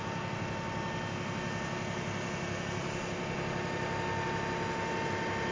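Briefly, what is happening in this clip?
Truck engine and hydraulic system of an Altec DC47TR digger derrick running steadily while the boom is operated.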